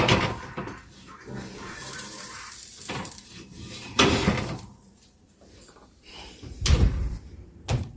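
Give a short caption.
Oven door and wire rack being handled: a few sharp knocks and clanks as the door is opened and the pie dish is slid onto the metal rack.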